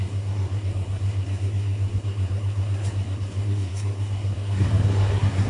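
A steady low hum with a faint hiss over it, and a couple of faint clicks.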